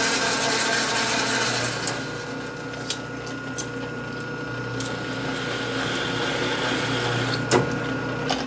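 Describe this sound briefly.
Metal lathe running with a steady gear whine while the tool cuts and deburrs steel bar stock.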